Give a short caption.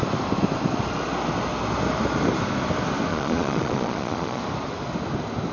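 City street traffic noise at an intersection: a steady, rumbling wash of passing cars and trucks.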